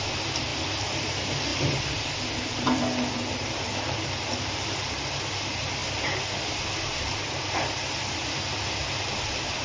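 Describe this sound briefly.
Potato sticks deep-frying in hot oil, a steady sizzle with a few faint clicks.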